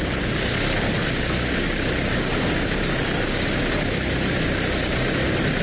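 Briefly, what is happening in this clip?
DJI Agras T40 agricultural drone hovering low overhead, its multirotor propellers making a loud, steady whirring noise that holds unchanged throughout.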